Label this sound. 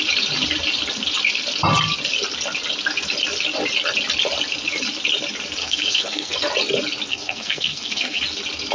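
frying oil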